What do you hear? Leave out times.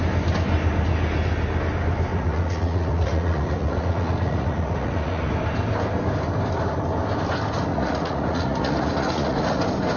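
Chicken-feet processing machinery running: stainless-steel rotating drum blanchers and a conveyor belt, with a steady clattering rattle.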